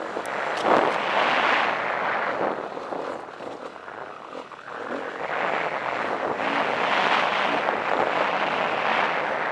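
KTM 350 EXC dirt bike's single-cylinder four-stroke engine running as it rides a dirt singletrack, heard from a helmet camera with wind and trail noise mixed in. The sound eases off briefly around the middle and then builds again.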